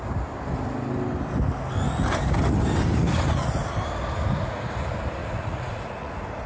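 A road vehicle passing, swelling to its loudest about two and a half to three and a half seconds in, with a sharp click near the start of the peak.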